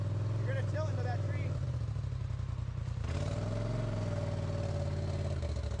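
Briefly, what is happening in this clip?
Polaris RZR side-by-side's turbocharged twin-cylinder engine running at low revs while crawling down a steep rock ledge, its note stepping up and down a few times as the throttle is worked. Muffled voices come and go over it.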